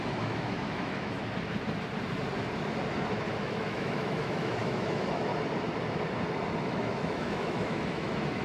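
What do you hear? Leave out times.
Two steam locomotives, an R class 4-6-4 and a K class 2-8-0, working hard up a steep grade.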